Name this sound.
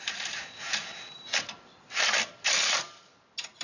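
impact driver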